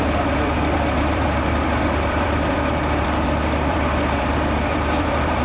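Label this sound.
truck engine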